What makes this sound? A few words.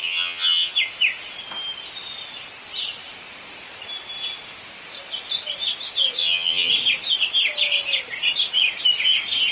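bird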